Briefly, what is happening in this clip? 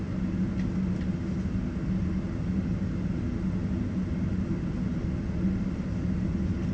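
Steady low rumble with a constant hum inside the cabin of a Boeing 777-200ER taxiing on its GE90 engines.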